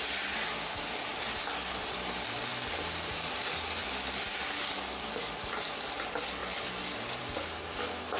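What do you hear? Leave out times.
Metal spatula stirring and scraping raw rice as it fries in ghee in a stainless steel pot: a steady sizzle with scattered clicks and scrapes of the spatula against the pot. The rice is being toasted before the water goes in.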